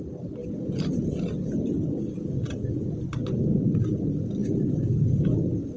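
Close-miked chewing of crunchy food, with a crisp crunch about five times over a low, steady rumble of mouth noise.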